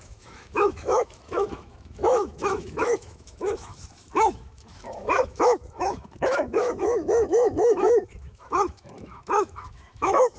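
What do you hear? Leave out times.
Dogs barking repeatedly at a passing rider: a string of short barks, broken several times by longer wavering calls.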